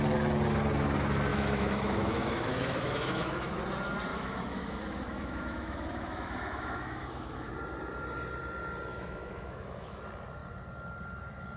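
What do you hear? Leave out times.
Spray helicopter flying low.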